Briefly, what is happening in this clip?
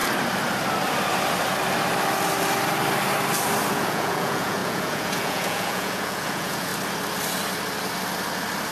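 Heavy truck diesel engines idling steadily with highway traffic going by.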